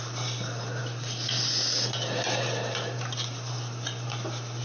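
A few light, sharp clicks and taps of small tools and a flexible rule being handled on a workbench, over a steady low hum.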